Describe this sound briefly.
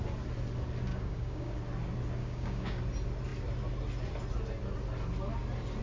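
Interior sound of a Singapore MRT train slowing along a station platform.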